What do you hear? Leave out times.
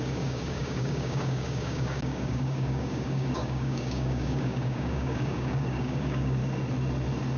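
Spicy rockfish stew boiling hard in a wok on a gas burner, over a steady low mechanical hum.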